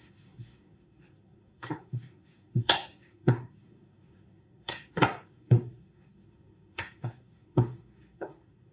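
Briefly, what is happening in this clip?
Wooden rolling pin knocking and rolling on a round board as paratha dough is rolled out.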